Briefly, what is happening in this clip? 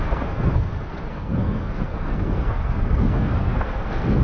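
Salsa Beargrease fat bike riding a snowy trail: a continuous low rumble of the fat tyres over packed snow.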